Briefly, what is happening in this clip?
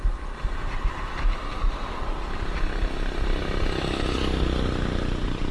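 Wind rumbling on an action camera's microphone on a moving bicycle, with road traffic passing.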